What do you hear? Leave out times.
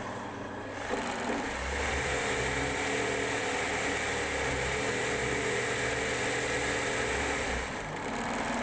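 A motor or engine running steadily.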